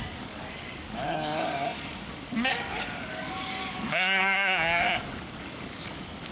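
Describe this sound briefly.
A flock of sheep bleating as they move: several quavering bleats.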